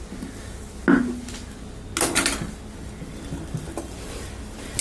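A few sharp knocks and clicks of hard objects being handled on a sewing table. One loud knock with a short ring comes about a second in, a quick cluster of clicks around two seconds in, and a lighter click near the end.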